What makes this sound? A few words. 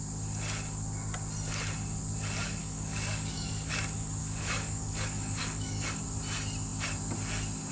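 insects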